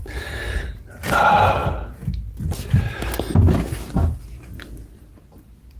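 A breathy exhale from a person about one and a half seconds in, followed by a few faint clicks and soft knocks.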